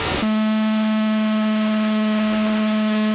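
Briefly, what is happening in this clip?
Steady electrical buzz on the audio channel of the analog FPV video downlink.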